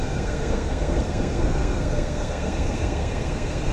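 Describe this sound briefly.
Motorcycle engine running under way over a steady rush of wind and road noise.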